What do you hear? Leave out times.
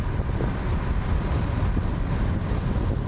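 Steady road noise of a car driving on a highway, heard from inside the car: an even, constant low rumble.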